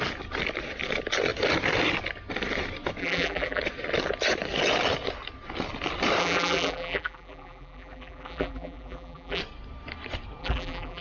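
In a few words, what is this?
paper bag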